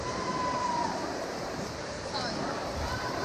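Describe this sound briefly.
Swimmers splashing through a freestyle race in a large indoor pool hall: a steady wash of water noise mixed with indistinct voices from the deck.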